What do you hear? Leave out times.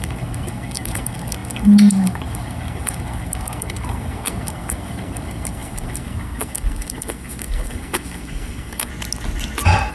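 Baby rabbit suckling milk from a feeding syringe: faint, irregular small wet clicks and smacks.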